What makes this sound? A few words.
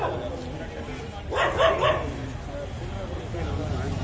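dog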